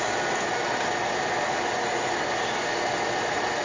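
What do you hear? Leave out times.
GE H80 turboprop engine of a de Havilland Otter seaplane running steadily as the plane taxis on the water, a continuous drone with a high steady whine.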